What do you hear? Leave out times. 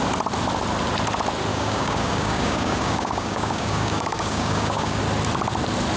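Takoyaki batter sizzling on a hot griddle pan.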